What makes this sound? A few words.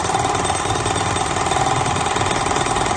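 jackhammer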